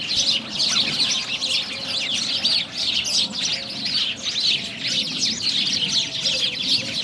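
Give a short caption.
Many small birds chirping densely and continuously, with quick high chirps overlapping throughout and fainter lower notes beneath.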